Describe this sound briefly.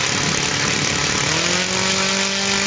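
O.S. FS-200S four-stroke glow engine running.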